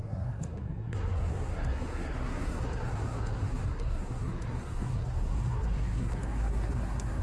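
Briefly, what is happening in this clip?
Road traffic going by.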